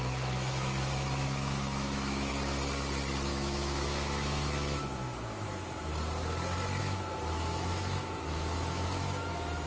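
Diesel engines of a Kubota 5501 and a New Holland 3600 tractor running at full throttle under heavy load in a tug-of-war pull. The deep engine note is steady at first, then shifts and wavers about five seconds in.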